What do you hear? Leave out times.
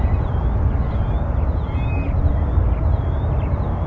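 Steady low rumble of a car heard from inside the cabin.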